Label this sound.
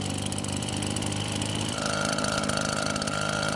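leaf blower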